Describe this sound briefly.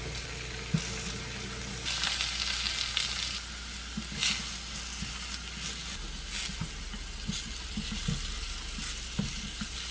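Boiled sweet potato slices frying in olive oil in a small pan.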